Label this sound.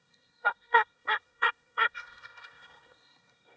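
turkey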